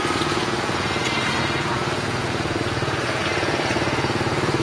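An engine running steadily at idle: a low, even drone that does not rise or fall.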